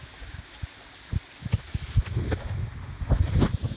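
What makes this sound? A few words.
rushing water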